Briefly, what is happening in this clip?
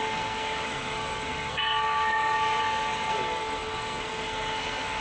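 Clock-tower bell of the Wako building striking the hour.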